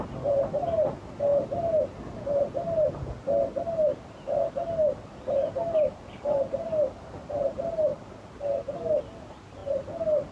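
Spotted dove cooing: a faint, steady run of short, arched coos, about one and a half a second.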